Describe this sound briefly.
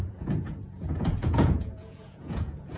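In-wall speaker module being pushed and fitted into its wall frame.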